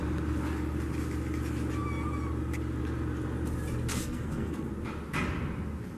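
Steady mechanical hum with a faint held tone, and two soft knocks about four and five and a half seconds in as the hydraulic elevator's doors close.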